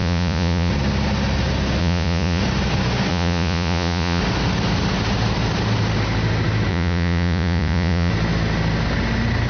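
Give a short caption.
A single-engine piston airplane's engine and propeller drone steadily, heard inside the cockpit. The engine note shifts several times as power is adjusted on the approach to landing.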